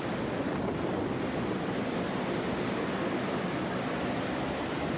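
Steady rushing wind noise of a violent EF5 tornado passing close by, a dense, unbroken roar with no letup.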